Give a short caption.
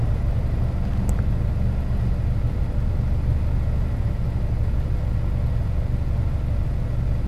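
2018 Honda Accord's 1.5-litre turbocharged four-cylinder engine idling steadily, a low even hum. It is the engine being diagnosed for a cylinder 4 misfire (code P0304).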